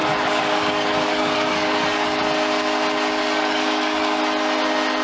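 Arena goal horn blaring in one long held blast over a home crowd cheering loudly, celebrating a goal.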